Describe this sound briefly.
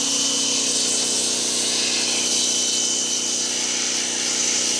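Electric pressure washer running steadily: its motor and pump give a constant hum and high whine, under the hiss of the water jet spraying through the radiator's fins.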